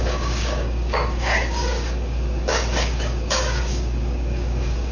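Kitchen knife slicing a preserved red pepper on a wooden cutting board: about half a dozen short knocks of the blade on the board, irregularly spaced.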